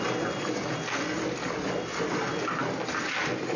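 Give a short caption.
Hand milking of an Indian desi cow.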